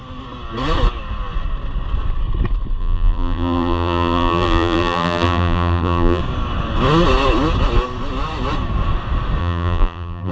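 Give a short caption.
Husqvarna TC250 two-stroke single-cylinder motocross engine under hard riding, the revs climbing and falling again and again as the rider opens and closes the throttle; several times it drops off sharply before pulling again. Clattering knocks from the bike over the rough dirt run alongside.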